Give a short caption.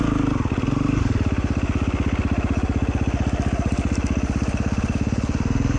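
Motorcycle engine running.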